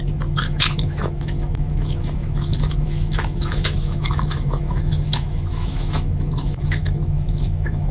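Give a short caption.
Close-up eating sounds: biting, chewing and crunching as a frosted doughnut and sweets are eaten.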